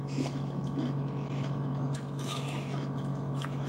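Close-up chewing of a firm, crisp donut peach: a bite and then irregular crunching and crackly mouth sounds.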